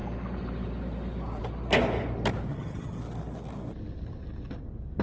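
Skateboard rolling on pavement, with a loud board clack about one and a half seconds in and a smaller one half a second later, and a few quick clacks near the end. The rolling noise cuts off about three and a half seconds in.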